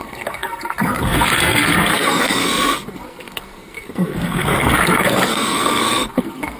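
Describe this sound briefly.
Scuba diver breathing through a regulator underwater.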